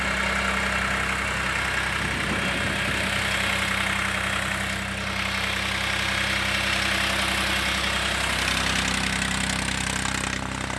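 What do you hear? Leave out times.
Force OX25 tractor's diesel engine running steadily, driving a 20 kW PTO alternator that powers the farm's electric water pump.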